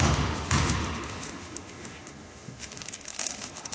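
A basketball bounced twice on a wooden sports-hall floor before a free throw, two heavy thuds about half a second apart, followed by low hall noise with faint scattered ticks.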